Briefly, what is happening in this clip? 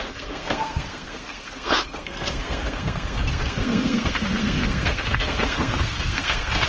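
Heavy wind rumble with scattered knocks and rattles, the sound of moving fast down a rough trail.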